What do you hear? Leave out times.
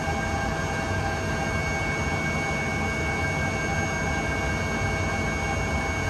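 Leonardo AW169 twin-turboshaft helicopter running steadily, heard from inside the cabin: a constant low rumble with several steady high whines on top.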